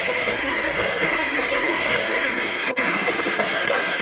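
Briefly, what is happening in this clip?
Electric hand mixer running steadily, its beaters whirring through an egg, milk and sugar custard mix in a stainless steel bowl.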